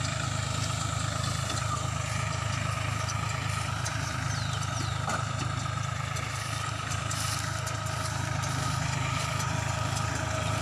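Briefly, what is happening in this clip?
New Holland 4710 tractor's three-cylinder diesel engine running steadily under load while driving a small round baler picking up straw.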